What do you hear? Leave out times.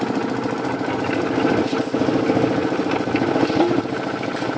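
Portable concrete mixer running steadily: its small engine hums while the drum turns and the wet concrete and gravel inside tumble with an irregular clatter.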